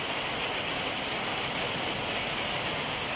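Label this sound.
ambience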